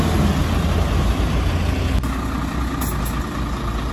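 Road traffic: a steady low rumble of motor vehicles running past.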